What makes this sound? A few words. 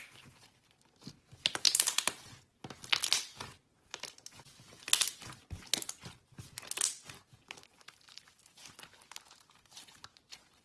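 slime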